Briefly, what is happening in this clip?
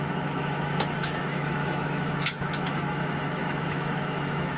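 Gouge cutting a zelkova bowl on a wood lathe: hissing cuts in stretches.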